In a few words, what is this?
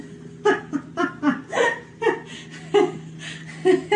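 laughter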